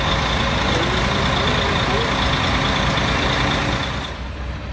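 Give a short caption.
A truck-mounted mobile crane's diesel engine runs steadily during a lift.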